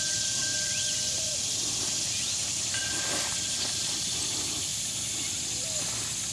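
Steady outdoor field ambience: an even high hiss, with a few faint short rising chirps and a faint steady tone that stops about one and a half seconds in.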